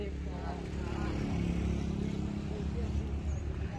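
A motor vehicle passing on the road, its engine hum steady and building to its loudest in the middle before easing, with boys' voices chattering under it.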